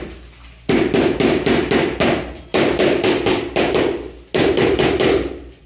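Rubber mallet tapping a large ceramic floor tile to bed it into fresh mortar: quick runs of strikes, about four a second, in four bursts with short pauses between them.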